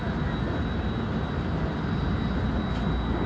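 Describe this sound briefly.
JR West 223 series electric train running at speed, heard from inside the leading motor car: a steady rumble of wheels on rail, with a faint high steady tone above it.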